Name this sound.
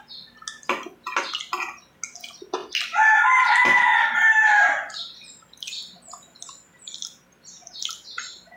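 rooster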